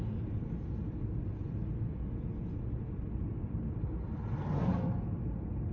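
Road and engine noise inside a moving car: a steady low rumble, with the brief whoosh of a vehicle passing about four and a half seconds in.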